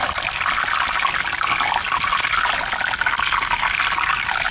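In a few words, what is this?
frying oil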